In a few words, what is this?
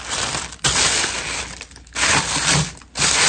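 knife chopping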